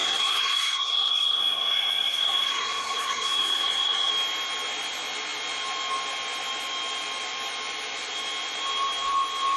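Pneumatic air ratchet running continuously with a high whine, spinning out a very long transmission bell housing bolt; the pitch drops briefly near the end.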